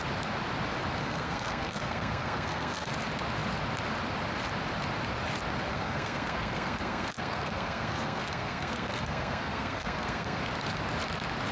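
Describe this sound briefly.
Steady rushing background noise, with faint, irregular clicks and scrapes from a knife shaving thin curls off a wooden feather stick.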